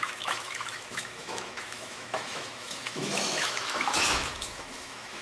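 Wet hands dipping and sloshing in a potter's water bucket at the wheel, with drips and small splashes; the loudest splashing comes about four seconds in.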